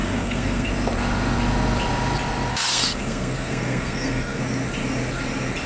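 CNC router spindle milling a metal plate with a small end mill: steady machining noise with a hiss over it, which flares into a brief louder hiss a little past two and a half seconds in.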